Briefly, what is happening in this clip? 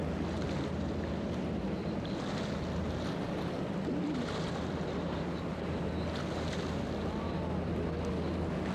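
Choppy sea and wind buffeting the microphone, under a low steady engine drone from jet skis, with a couple of short rises and falls in pitch.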